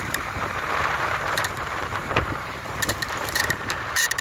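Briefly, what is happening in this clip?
Wind rushing over the microphone together with road noise while riding along a road lane, a steady rushing hiss.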